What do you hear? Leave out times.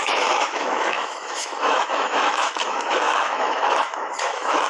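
Refrozen ice chunks coated in matcha milk powder being bitten and chewed, close to a lapel microphone: a dense, irregular run of sharp crunches and crackles.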